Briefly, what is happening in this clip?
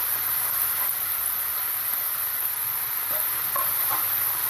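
Chopped cabbage, onion, capsicum and paneer frying in a wok: a steady sizzle.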